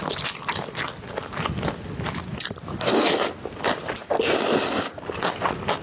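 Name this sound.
eating noodles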